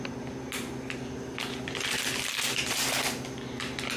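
Plastic snack wrapper crinkling as it is handled, in irregular bursts that are busiest from about two to three and a half seconds in.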